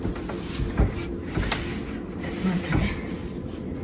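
A few soft knocks and clicks of things being handled, spaced irregularly over a faint low background.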